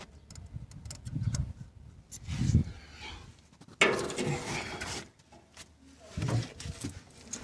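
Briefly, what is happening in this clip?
Light metal clicks and scrapes of a caliper being handled against an engine's injectors and rocker arms, mixed with rubbing handling noise.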